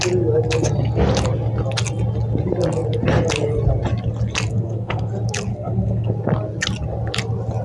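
Close-miked chewing of a mouthful of rice and mashed potato eaten by hand, with sharp, irregular wet mouth clicks and smacks a few times a second. A steady low hum runs underneath.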